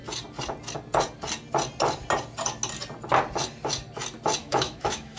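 Metal spoon grinding granulated sugar and grated lemon zest against the bottom of a glass bowl: rasping scrapes repeated about four times a second as the zest is crushed into the sugar.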